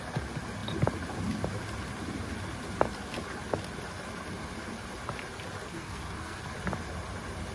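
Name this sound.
knocks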